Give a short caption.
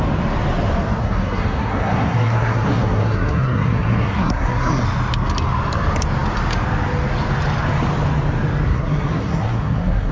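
A heavy truck engine idling steadily with a low hum, with road traffic in the background and a few sharp clicks and knocks.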